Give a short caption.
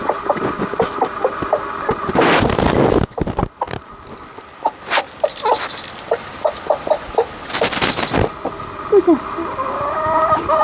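Chickens (hens and a rooster) clucking while feeding.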